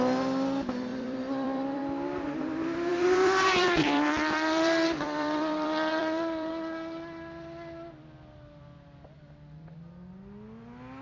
Scarborough, UK - motorcycle road racing 2012 ...
750cc+ practice ... Ian Watson Spring Cup ... Olivers Mount ... Scarborough ... binaural dummy head ... grey breezy day ...
15 April